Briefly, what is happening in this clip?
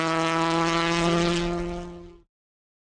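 Citroën DS3 WRC rally car engine running at one steady pitch.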